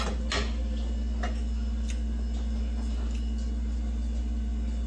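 A steady low hum with a few light clicks in the first two seconds, then only the hum.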